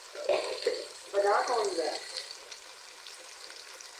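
Chopped onions, tomatoes and green chillies frying in hot oil in a metal pan, a faint steady sizzle, with a short knock of the slotted spoon against the pan about half a second in.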